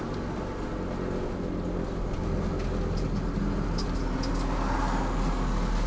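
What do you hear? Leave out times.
Semi truck's diesel engine and road noise heard inside the cab while cruising at highway speed: a steady low drone whose engine note rises and falls slightly.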